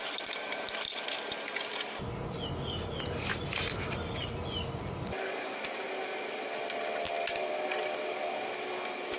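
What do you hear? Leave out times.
Scattered metallic clicks and knocks of hand tools: a ratchet wrench working the bolts that hold the electric A/C compressor to a Nissan Leaf drive unit.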